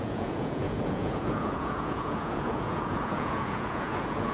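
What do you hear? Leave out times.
Freight train cars rolling steadily across a steel trestle: a continuous rumble and rattle of wheels on rail.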